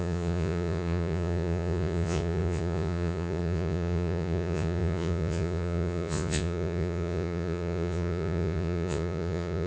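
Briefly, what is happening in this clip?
Steady low rumble of a stainless pot of water heating and boiling hard on an induction cooktop, with a few sharp clicks and clinks against the pot.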